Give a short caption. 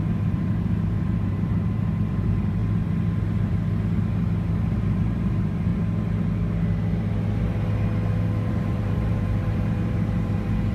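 Helicopter engine and rotor noise heard inside the cabin in flight: a loud, steady low drone with a few constant higher tones.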